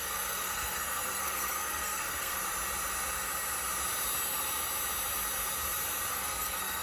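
Heat gun running, a steady rush of blown air, aimed at an engine's bellows thermostat to heat it open.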